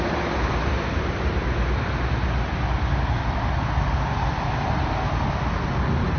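Steady low rumble and hiss of distant road traffic, with wind on the microphone.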